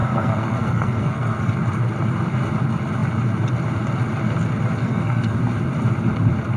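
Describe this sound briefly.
Steady rumble of a vehicle driving slowly on a gravel road, heard from inside the cabin: low engine and road noise with tyre noise over the gravel.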